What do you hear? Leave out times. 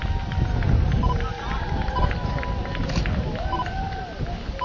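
Outdoor race-course ambience: distant, indistinct voices over a low wind rumble on the microphone.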